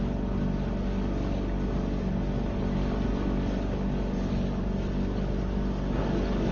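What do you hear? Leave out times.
Small outboard motor running at a steady speed, pushing an inflatable boat along, with the hiss of water rushing past the hull.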